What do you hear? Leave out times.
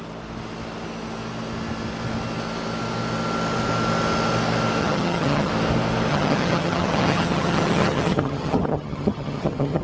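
American Standard heat pump outdoor unit running during its defrost cycle, with a steady compressor hum.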